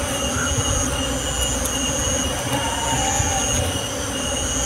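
Steady low hum of Asian honey bees (Apis cerana) buzzing around their opened comb. Over it, high-pitched insect trills come and go in stretches of about a second.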